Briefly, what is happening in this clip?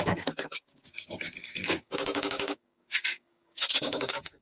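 Metal parts of an old hand drill being handled and worked by hand during disassembly: an irregular run of short scrapes, clicks and clinks with brief pauses between them.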